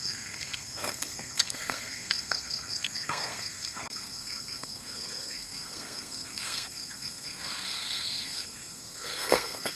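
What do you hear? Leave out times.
Insects chirring steadily in a fast, high-pitched pulsing trill.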